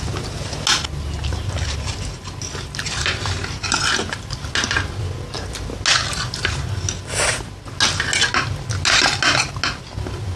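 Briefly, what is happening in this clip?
Metal spoons and forks clinking and scraping against a plate while fried instant noodles are scooped up, with chewing in between.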